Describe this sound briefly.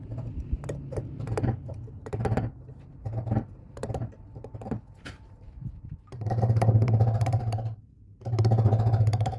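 Hand carving gouge cutting into a turned wooden ball.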